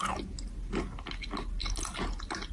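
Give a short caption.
Close-miked chewing of a hard chalk bar.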